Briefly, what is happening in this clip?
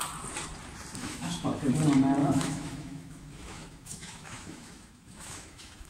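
Muffled, indistinct talk with scattered scuffs and knocks.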